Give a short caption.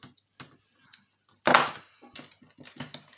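Irregular clicks, taps and rattles of hands pulling a power cable and wires loose inside a stripped disc player's metal chassis.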